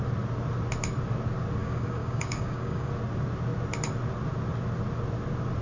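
Computer mouse button clicked four times, each a quick pair of clicks, spaced about a second and a half apart, over a steady low hum.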